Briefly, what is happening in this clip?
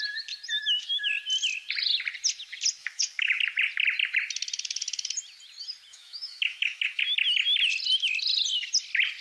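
A songbird singing.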